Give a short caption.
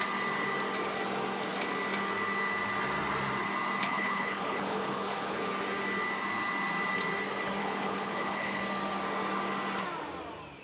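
Kent Euroclean upright vacuum cleaner running steadily over carpet as it picks up test dirt, its motor giving a steady whine.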